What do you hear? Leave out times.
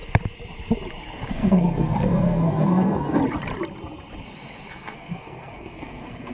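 Scuba breathing heard underwater: a diver's exhaled bubbles gurgling.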